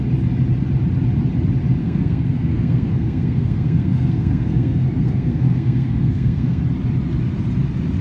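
Steady low rumble of a Boeing 777 airliner's cabin in flight, heard from a window seat, with no change in level.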